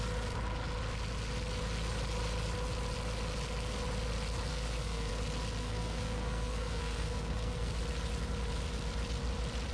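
Hydroseeder's engine and slurry pump running at a steady pitch, with the steady rush of green hydroseed slurry jetting from the hose nozzle onto soil.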